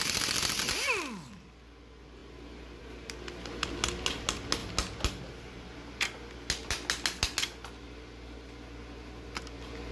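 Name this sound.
impact wrench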